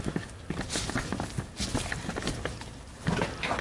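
Handling noise from a camera being lowered and repositioned: scattered light clicks and knocks at irregular spacing, one sharper knock about a second in and a quick cluster of clicks near the end.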